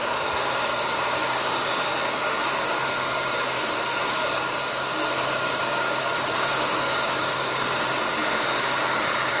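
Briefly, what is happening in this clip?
Electric heat gun running steadily, its fan blowing with a steady whine, as it shrinks marine heat-shrink tubing over crimped wire connections.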